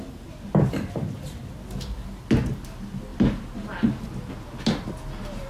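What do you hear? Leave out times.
A run of separate sharp knocks and thuds from a kettlebell being set down on paving and feet landing on and stepping off a wooden plyo box during box jumps.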